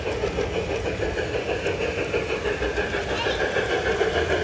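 Garden-scale model train running along its track, a steady whir and rumble.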